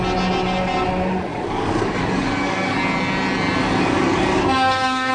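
Truck air horns sounding over running truck engines. A louder, steady horn note starts abruptly near the end and is held.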